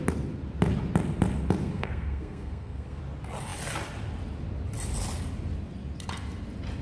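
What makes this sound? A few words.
rubber mallet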